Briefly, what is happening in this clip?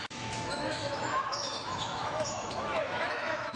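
Basketball game sound in a gymnasium: the ball bouncing on the hardwood court amid players' and spectators' voices and shouts, echoing in the hall.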